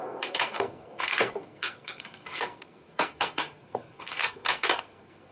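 The bolt of a Savage Axis bolt-action rifle in 6.5 Creedmoor being worked after a shot, a quick run of sharp metallic clicks and clacks as the spent case is ejected and the next round is chambered from a 3D-printed magazine. The echo of the shot fades away at the start.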